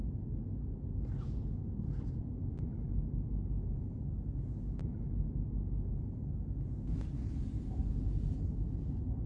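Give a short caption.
Steady low rumble of a regional express train running on the rails, heard from inside the passenger carriage.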